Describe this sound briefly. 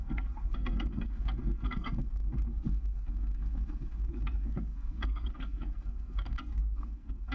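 Toyota FJ Cruiser's 4.0 L V6 engine running at low speed as the truck crawls over loose rock, with frequent short knocks and rattles from the tyres on stones and the truck jolting over them.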